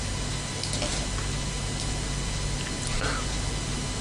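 A few faint computer mouse clicks, two close together about a second in and single ones near two and three seconds, over a steady low electrical hum.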